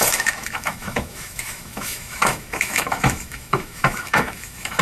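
Key being worked in the lock of an office door's metal lever handle: a series of irregular small metal clicks and scrapes.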